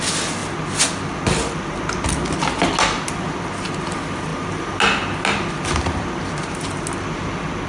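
Plastic chemical jars and bottles handled and set down on a table: a few separate sharp knocks and clicks, the loudest about three seconds and five seconds in.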